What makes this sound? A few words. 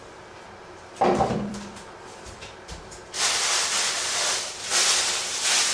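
plastic bag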